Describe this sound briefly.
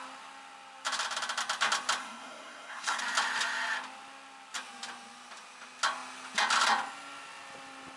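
Irregular metallic clanks, clicks and rattles from tie-down hardware being worked at the front wheel of a rollback tow truck's bed, coming in bursts with short gaps. A steady low hum runs underneath.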